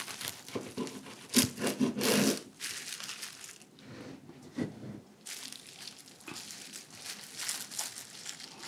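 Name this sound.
parchment paper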